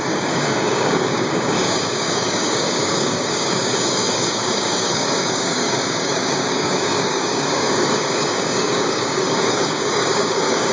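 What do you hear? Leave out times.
Steady rush of churning water in a stainless-steel immersion washing tank for aloe leaves, kept turbulent by recirculation, with water spraying in the washing line.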